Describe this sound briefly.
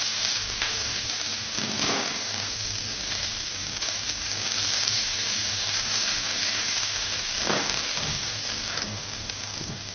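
Butter, mushrooms and burger buns sizzling on a hot ridged flat-top griddle, with scattered knocks and scrapes of a metal spatula.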